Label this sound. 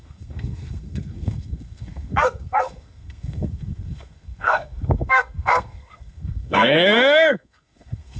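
dog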